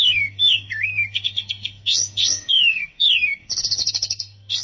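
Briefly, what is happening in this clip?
Oriental magpie-robin (kacer) singing loudly in the full 'kapas tembak' style.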